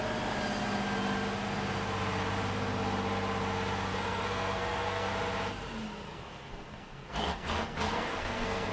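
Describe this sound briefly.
Heavy turbo-diesel engine of an 8x8 trial truck revving hard under load as it drives through deep mud and water. It is held high in long pulls.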